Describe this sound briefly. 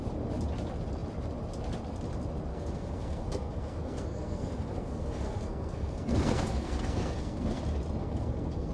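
A coach's engine and tyre noise heard from the driver's seat while driving steadily along a rough lane, with scattered light rattles and knocks from the cab.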